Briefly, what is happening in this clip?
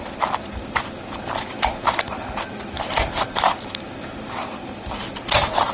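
Homemade Rubik's cube being turned by hand: irregular clicks and scrapes as its layers turn, in quick clusters with short pauses between.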